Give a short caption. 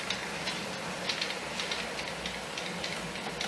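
Sound-fitted OO gauge model diesel locomotive's engine sound running steadily, with a low hum and a high whine.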